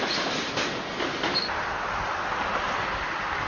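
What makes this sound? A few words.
train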